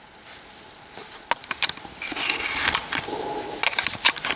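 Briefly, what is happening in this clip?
Shotgun shells being loaded into a Browning Maxus semi-automatic shotgun.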